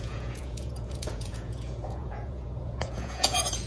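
A low steady hum with a few faint clicks. Near the end comes a short cluster of light clinks of a spoon against a dish as sour cream is about to be scooped.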